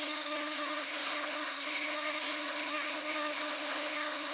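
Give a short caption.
Metal lathe running, turning aluminium bar stock, with a steady motor and gear whine.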